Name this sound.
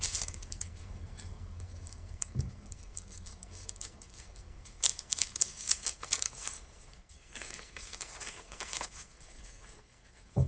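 paper rustling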